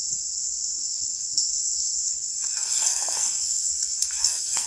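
Steady high-pitched insect trilling, typical of crickets, with a faint rustle about three seconds in.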